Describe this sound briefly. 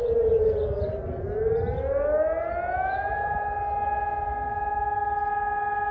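Civil-defence warning siren sounding the public warning signal as a test alarm.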